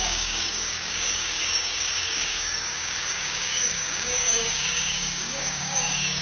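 High-pitched whine of a high-speed power-tool motor over a hiss, winding down in pitch about six seconds in.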